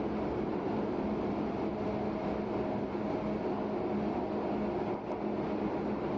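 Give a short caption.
Running sound of an Izukyu 8000 series electric train, heard from inside the passenger car: a steady rumble with a low hum from its Hitachi-made traction equipment, the tones drifting slowly in pitch as the speed changes.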